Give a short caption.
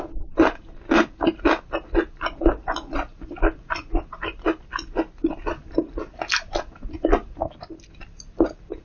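Close-miked ASMR chewing of grilled eel in a ssam wrap.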